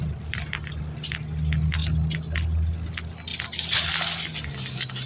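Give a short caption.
Small metal pieces jingling with a walker's steps, as a dense run of light clicks.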